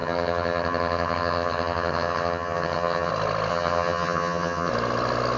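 Vehicle engine and tyre noise, a steady, even drone, heard from inside the vehicle while driving along a road.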